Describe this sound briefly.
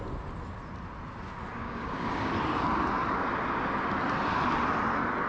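A road vehicle passing.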